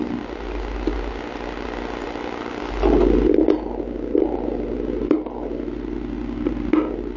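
Close-miked chewing of something hard and brittle, mouth closed: irregular sharp cracks and short crunches, coming thicker from about two and a half seconds in.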